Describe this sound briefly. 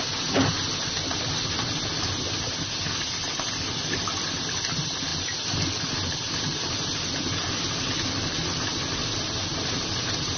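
Tap water running steadily into a sink.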